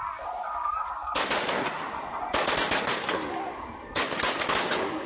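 Several shotguns firing at ducks overhead. Three quick clusters of overlapping blasts start about a second in, the middle one the longest, and a single shot follows at the end.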